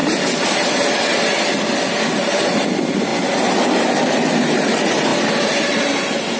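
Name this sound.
freight train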